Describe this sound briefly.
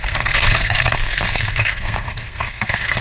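Skis sliding and scraping over snow on a bumpy run, an uneven hiss that swells and fades, with frequent short knocks as the skis ride over the bumps.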